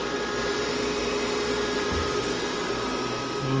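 Cooling fans of a DragonMint T1 Bitcoin ASIC miner running at about 44 percent speed inside a soundproofed enclosure: a steady whooshing hum with a few faint steady tones in it, at about 50 decibels in the room.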